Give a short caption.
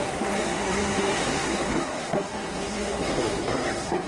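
Ride noise of a moving passenger train heard from on board.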